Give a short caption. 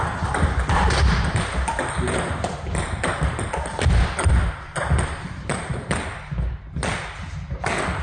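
Table tennis balls clicking sharply off bats and table tops during rallies, in runs of quick clicks with short gaps between points.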